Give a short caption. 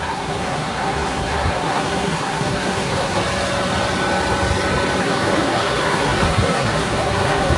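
Toyota Corolla Altis 1.6-litre Dual VVT-i four-cylinder engine idling steadily, getting gradually louder.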